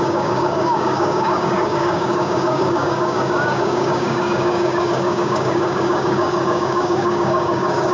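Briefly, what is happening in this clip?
A steady mechanical hum holding one pitch throughout, under the indistinct chatter of people talking in the background.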